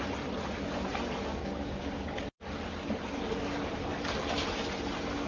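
A steady motor hum over running water. The audio drops out for an instant about halfway through.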